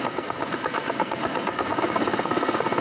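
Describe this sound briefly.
Rail section car (speeder) engine running with a rapid, even firing beat as the car travels along the track.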